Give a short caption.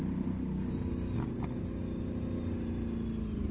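ATV engine running, its pitch rising and falling with the throttle, with a few knocks and rattles.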